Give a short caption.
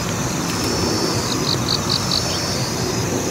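Insects singing faintly in the grass.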